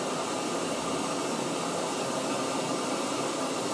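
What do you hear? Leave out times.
Pink noise test signal played through full-range PA loudspeakers for an acoustic measurement: a steady, even hiss. There is little energy below about 100 Hz because the crossover cuts their low end with a 48 dB-per-octave slope.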